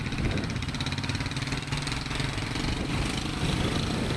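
Motorcycle engine running steadily at low speed in street traffic.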